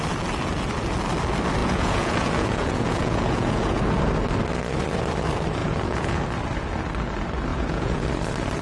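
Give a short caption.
Long March 5 rocket engines during ascent.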